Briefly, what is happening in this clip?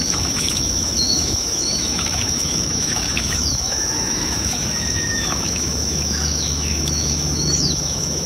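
Birds chirping in short, scattered calls over a steady high-pitched whine and a faint low hum.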